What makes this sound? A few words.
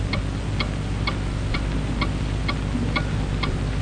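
clock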